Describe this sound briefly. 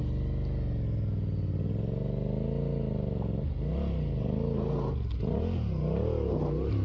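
Yamaha Ténéré 700's parallel-twin engine idling steadily.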